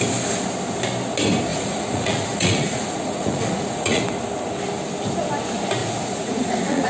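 Long-handled metal ladle stirring and scraping meat around a wok, with a few sharp metallic clanks of the ladle against the pan over a steady hiss of frying.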